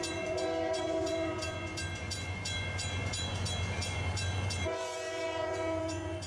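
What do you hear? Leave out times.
Grade-crossing bells ring steadily while the approaching Union Pacific freight locomotive's horn sounds four chord blasts: a long one, two shorter ones and a final long one, the grade-crossing signal.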